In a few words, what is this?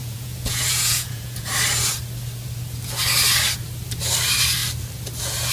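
chalk on paper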